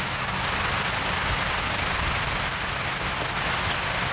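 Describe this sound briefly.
Insects trilling in summer grass: a continuous high-pitched buzz that holds steady throughout. A few short faint chirps rise above it, with a low rumble underneath.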